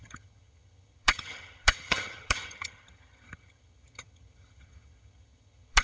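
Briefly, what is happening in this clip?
Shotgun shots on a driven shoot: a run of sharp reports, each trailing off in an echo.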